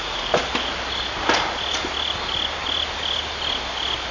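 Crickets chirping steadily in high, even pulses, about three a second, with a couple of brief knocks in the first two seconds.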